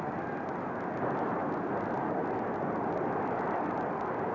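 Steady, even noise hiss with a low rumble and no distinct events, only a few faint ticks: the background noise of a film transfer with no soundtrack.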